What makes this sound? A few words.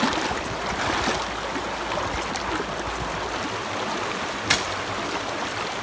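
stream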